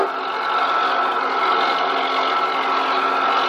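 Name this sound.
tractor engine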